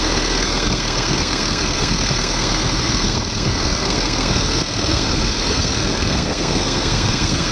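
A freshly rebuilt Volvo EC210B excavator's six-cylinder turbo diesel engine running steadily with the engine bay open.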